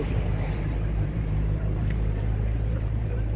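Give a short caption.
Bus engine and road noise heard inside the passenger cabin.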